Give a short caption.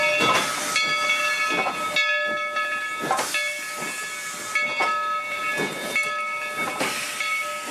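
Standing steam locomotive, Dollywood No. 70 "Cinderella", hissing steam with frequent short puffs and a steady high whine that drops out briefly a couple of times.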